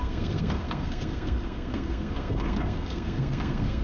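Toyota Hilux crawling up a rough, rocky track in four-wheel drive: a steady low engine and tyre rumble with scattered knocks and scrapes as stones and overhanging brush hit the truck, one louder knock about two and a half seconds in.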